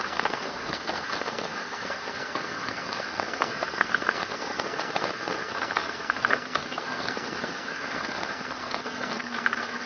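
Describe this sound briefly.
Onboard sound of a motor trike at road speed: the engine runs steadily under a constant rush and crackle of wind on the handlebar-mounted camera's microphone.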